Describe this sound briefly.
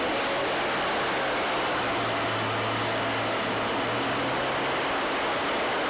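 BMW 330i straight-six engine running at idle and being accelerated, with the rattle that the owner puts down to its VANOS variable valve timing unit and likens to a rattlesnake.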